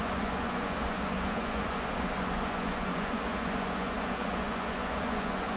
Unnamed Road, Malton, UK - corn dryer ...
corn dryer ... 30 year old machine ... SASS on tripod ...
20 August 2019, 13:50